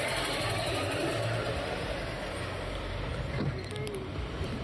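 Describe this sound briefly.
Volvo FH lorry's diesel engine running as it passes close alongside, heard from inside a car.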